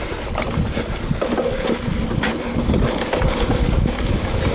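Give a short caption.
Mountain bike ridden over dirt singletrack, picked up by a bike-mounted or body-mounted action camera.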